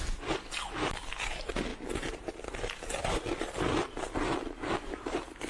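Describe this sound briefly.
A mouth chewing soft, powdery ice, close-miked: continuous, dense, irregular crunching as the granular frozen chunks are bitten and ground between the teeth.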